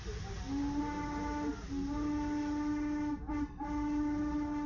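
Steam locomotive whistle blowing two long blasts, a short one and a final long one, the standard long-long-short-long signal for a grade crossing, over the steady low rumble of the train running.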